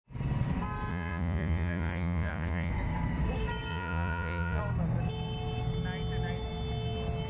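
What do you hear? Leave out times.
Ride in an auto-rickshaw through traffic: steady engine and road rumble.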